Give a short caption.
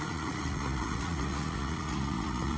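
Motorcycle engine running while riding, with steady road and wind noise on the microphone.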